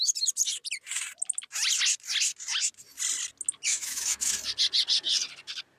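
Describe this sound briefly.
Olive-backed sunbird calling.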